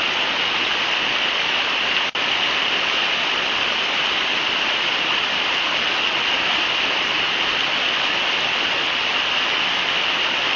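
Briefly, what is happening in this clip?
Steady rush of the Brooks River running over rocks in the rapids, an even hiss with no change in level.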